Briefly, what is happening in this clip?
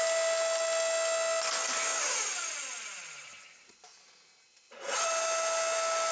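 Electric log splitter's motor running with a steady whine as the ram presses a shoe into the splitting wedge.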